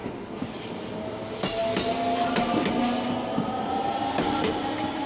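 JR Shikoku suburban electric train rolling past and pulling away: the wheels clack over rail joints in paired knocks as each bogie crosses, over a faint motor whine that slowly rises in pitch as it gathers speed.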